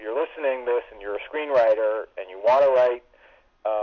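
Speech only: a person talking in short phrases, the voice sounding thin, with little above the middle of the range, as over a phone line. It breaks off for a moment about three seconds in, then picks up again.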